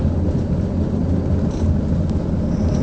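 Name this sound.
bus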